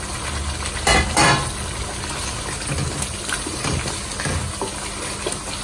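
Raw chicken livers tipped from a steel plate into thick tomato masala sizzling in an aluminium kadai, with two sharp knocks about a second in. A wooden spoon then stirs the livers through the masala, with small scraping clicks.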